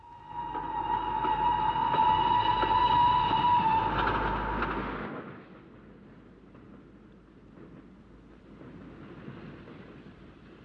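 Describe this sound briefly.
A passenger train running.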